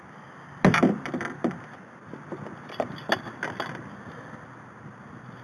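Sharp knocks and clattering against a plastic kayak hull while a bass and fishing gear are handled: a loud cluster about half a second in, then a few more scattered knocks until near the middle.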